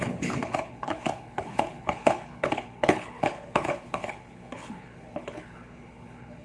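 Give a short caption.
Metal spoon scraping and knocking against a plastic container as a thick cream mixture is scooped out.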